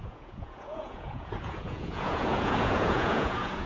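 Small waves washing onto a sandy beach, one swelling and breaking about halfway through, with wind rumbling on the microphone.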